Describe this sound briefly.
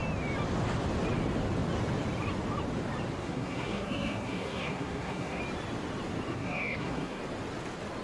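Steady sea surf and wind noise, with short high chirps now and then.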